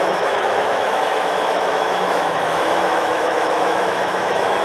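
A vehicle engine running steadily: an even rushing noise with a low, steady hum underneath.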